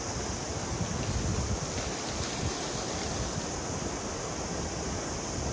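Fast-flowing mountain water rushing steadily, with a low wind rumble on the microphone.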